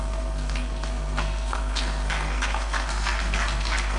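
Room tone in a hall during a pause in amplified speech: a steady electrical hum with faint scattered clicks and taps.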